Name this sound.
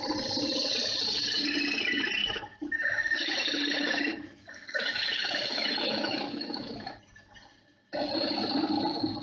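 wood lathe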